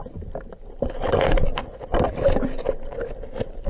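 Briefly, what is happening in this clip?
Underwater sound from a diver's action camera: muffled knocks and clicks of gear and water moving against the camera housing, irregular throughout, over a faint steady hum.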